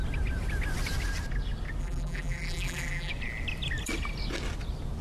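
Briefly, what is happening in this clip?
Small birds chirping in runs of quick repeated notes and trills, with a few sharp clicks in between.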